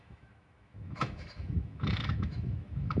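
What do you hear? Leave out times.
Harley-Davidson Shovelhead V-twin being kick-started: the kickstarter's ratchet and gears clatter with each kick and the engine turns over. Several kicks in a row, without the engine settling into a steady run.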